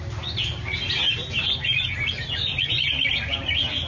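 Several caged red-whiskered bulbuls singing over one another, a dense, continuous run of quick chirping phrases, with a low steady rumble underneath.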